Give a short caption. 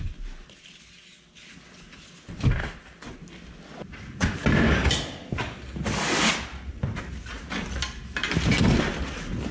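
Irregular knocks, clunks and rattles of a pickup truck seat's bare steel frame and springs being handled and shifted.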